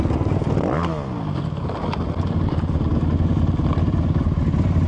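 Off-road engine running close by with a rapid steady pulse. About a second in, the dirt bike on the slope ahead gives a brief rev that dips and rises, before the bike goes down.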